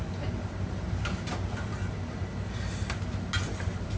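Several light clinks and knocks of kitchen utensils and a small metal tray being handled and set down on a stainless steel counter, the loudest near the end. A steady low hum runs underneath.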